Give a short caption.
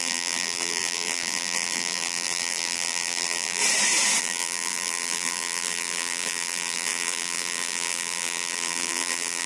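Sawmill band saw running, a steady, loud hiss that does not change.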